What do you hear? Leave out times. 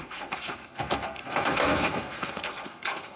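A horse's hooves knocking and clattering on the hay-bedded floor of a stock trailer as it is led out.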